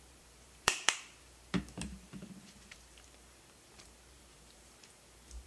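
Two sharp plastic clicks about half a second in, then a knock and a short clatter: a plastic spice shaker being handled and set down on the counter. Faint ticks and rustles follow as raw chicken pieces are handled in a plastic container.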